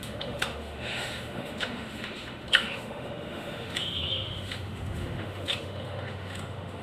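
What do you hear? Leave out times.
A person chewing a mouthful of rice and dal with wet, irregular clicks and lip smacks, mixed with the soft sound of fingers working food on the plate.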